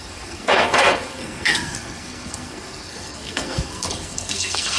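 Metal utensil knocks against the frying pan, three short clanks, the loudest two close together about a second in. Near the end the sizzle of methi na gota fritters deep-frying in hot oil swells as a wire-mesh slotted spoon stirs them.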